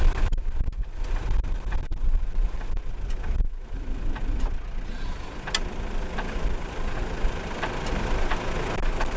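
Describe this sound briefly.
Recovery truck's engine running steadily under load, a loud continuous low rumble, as its crane boom hauls a stuck motorhome toward the road.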